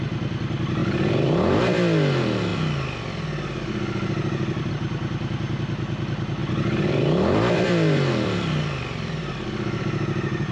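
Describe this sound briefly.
2022 Triumph Street Twin's 900 cc parallel-twin engine idling.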